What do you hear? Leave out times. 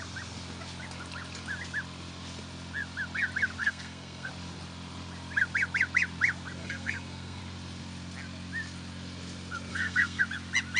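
Domestic geese honking in runs of short, quick calls, several times over.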